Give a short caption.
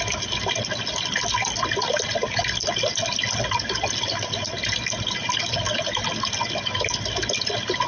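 Aquarium water trickling and splashing steadily, with many small drips and plinks and no change in pace.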